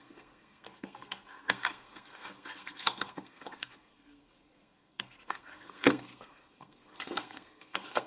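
Paperboard phone packaging and a plastic charger being handled: rustling, scraping and light taps of card in two bouts, with one sharper knock in between.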